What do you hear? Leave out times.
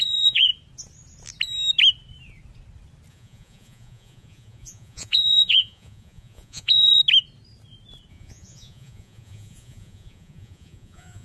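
A caged prenjak songbird calling loudly.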